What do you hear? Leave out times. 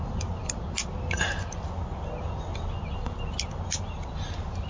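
Flat screwdriver prying the plastic retaining clip off a Toyota Tundra parking-assist sensor: scattered small plastic clicks.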